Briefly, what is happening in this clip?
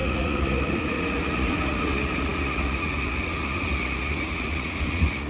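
An electric subway train arrives and brakes to a stop. Its wheels rumble on the rails, and its traction motors give off whining tones that fall steadily in pitch as it slows.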